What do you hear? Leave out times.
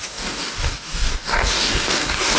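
Close rustling and handling noise from hands and clothing working right at the microphone, with scattered short clicks and knocks.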